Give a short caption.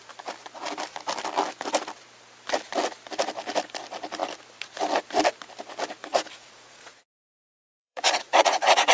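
Hands and a screwdriver working on the bare sheet-metal and plastic chassis of a partly dismantled HP LaserJet M1136 laser printer: scraping, rubbing and many small clicks and taps.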